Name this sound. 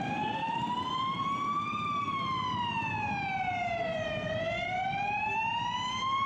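fire engine siren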